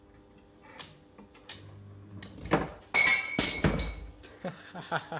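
Metal clinks and clanks from a stick-welding job on a steel exhaust header: two sharp taps, then a loud clattering crash about two and a half seconds in as the header pipe comes off its flange, followed by a run of about five quick ringing metallic taps.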